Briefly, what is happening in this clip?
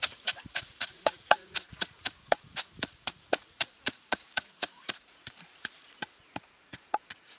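Wooden pestle pounding salt, garlic and chili in a wooden mortar: a rapid, steady run of knocks.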